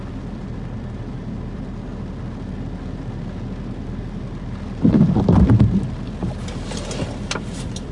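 Car windshield wiper sweeping once across the rain-wet glass about four and a half seconds in, a loud sweep lasting about a second, followed by a few sharp ticks. A steady low hum from the car runs underneath.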